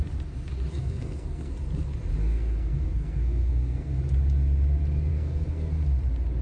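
Low, steady engine and road rumble heard from inside a moving car's cabin, growing louder about two seconds in.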